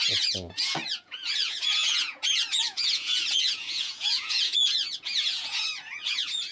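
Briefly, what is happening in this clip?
A flock of Indian ringneck parakeets squawking and calling continuously, many high-pitched calls overlapping into a steady din.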